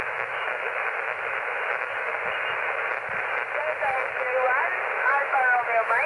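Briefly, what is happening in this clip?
HF amateur transceiver receiving lower sideband on 7.085 MHz in the 40-metre band: steady, narrow-band static hiss.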